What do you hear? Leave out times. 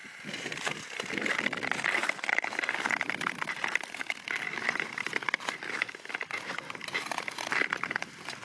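Long-distance (Nordic) skate blades gliding and scraping over frost-covered natural lake ice: a continuous hissing scrape with scattered crackles, growing and fading as the skaters stroke along.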